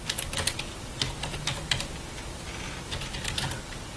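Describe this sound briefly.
Typing on a computer keyboard: a string of quick, sharp keystrokes in uneven bursts, over a steady low hum.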